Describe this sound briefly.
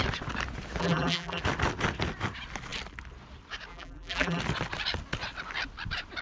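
Black-headed gulls calling over the feeding flock, with a plastic peanut bag crinkling and rattling as it is handled.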